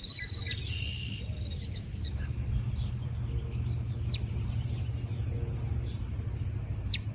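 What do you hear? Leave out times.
Eastern chipmunk chirping.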